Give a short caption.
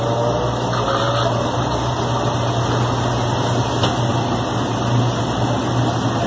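Consul CWB12 top-loading washing machine in its spin cycle.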